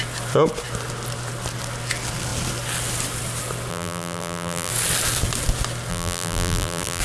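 Small clicks and taps of a 2 mm hex key on a folding multi-tool working the clamp bolt of a bicycle dropper-post lever on the handlebar, with a few low knocks of handling in the last few seconds, over a steady low hum.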